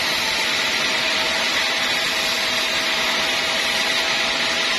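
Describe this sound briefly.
Large sawmill band saw running and ripping its blade lengthwise through a thick old teak beam: a steady hiss with a high whine, even throughout.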